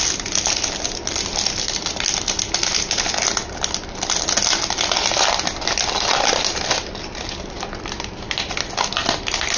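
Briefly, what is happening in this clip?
Crinkling and crackling of plastic candy wrappers with twisted ends being worked open by gloved hands.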